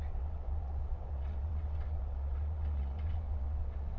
Tempelhofer Feld, Berlin, Deutschland - excavation work
around one of my favourite places, excavation work has started, an artificial pond for water management will be built. drone and hum of machines, and the motorway is quite present too today because of south west wind.
(Sony PCM D50, Primo EM172)
Berlin, Germany, December 2013